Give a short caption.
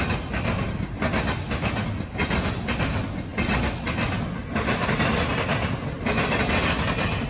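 Double-stack intermodal train's well cars rolling past: a steady, loud rumble and clatter of steel wheels on the rails, with a run of clicks as the wheels pass.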